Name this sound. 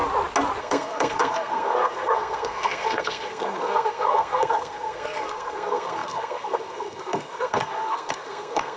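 hammer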